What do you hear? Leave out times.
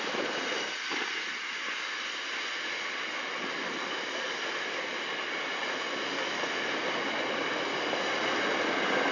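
Container wagons of a long freight train rolling past on the track: a steady rush of steel wheels on rail, with a thin high squeal from the wheels.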